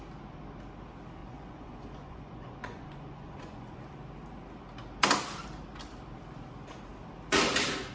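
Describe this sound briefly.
Parts of a Ricoh MP C306 multifunction printer clicking and knocking as the toner hopper housing is handled and worked loose: about six separate knocks spread out, some short and sharp, over a steady low hum.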